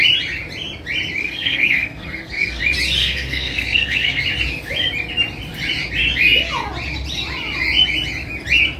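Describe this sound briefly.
A chorus of many small birds chirping and twittering without a break, dense short calls overlapping one another.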